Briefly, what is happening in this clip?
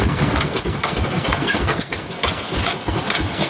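Vintage stationary engines running, a rapid, regular stream of exhaust beats.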